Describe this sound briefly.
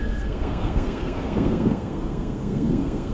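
Wind buffeting the action camera's microphone during a tandem paraglider flight, a loud low rumble that rises and falls in gusts.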